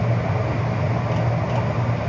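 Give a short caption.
Steady low room hum with faint, scattered clicks of a computer keyboard and mouse.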